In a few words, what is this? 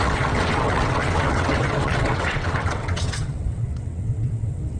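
rifle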